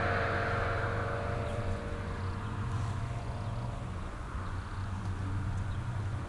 the sound of traffic
here a single car followed by a motorbike
Project - Klangraum Our - topographic field recordings, sound objects and social ambiences